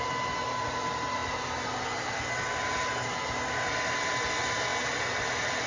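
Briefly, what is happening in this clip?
Hand-held hair dryer blowing steadily: an even rush of air with a high, steady motor whine.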